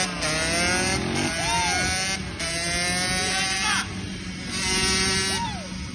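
Dirt bike engine revving as the bike pulls away, its pitch climbing several times and dropping back between climbs, with a couple of quick throttle blips. It grows fainter toward the end as the bike moves off.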